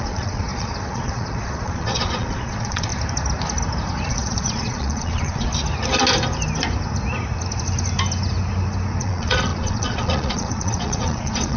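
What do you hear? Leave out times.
Birds chirping steadily, with a few sharp metal clicks from hand work on the tractor's throttle linkage.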